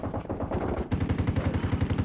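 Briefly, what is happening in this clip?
Heavy automatic gunfire from a film's battle soundtrack: machine guns firing in rapid, nearly unbroken bursts, with a few brief lulls.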